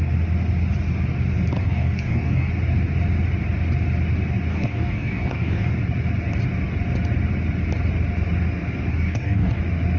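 Automatic car wash heard from inside the car's cabin: water spraying against the windows over a steady low drone, with scattered light ticks.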